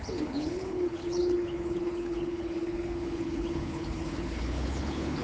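Level crossing barrier's drive motor whining as the barrier lifts after the train has passed. A single steady tone starts about half a second in with a brief dip in pitch, holds level, and cuts off near the end, as the road lights go out.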